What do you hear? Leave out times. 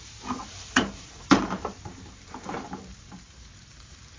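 Chopped onion, green pepper and sliced red wieners sizzling steadily in butter in a frying pan, with a wooden spatula scraping and knocking against the pan in bouts of stirring.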